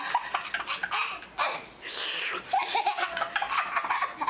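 A one-year-old baby laughing hard in runs of quick, short bursts, with a brief lull about one and a half seconds in before the laughter picks up again.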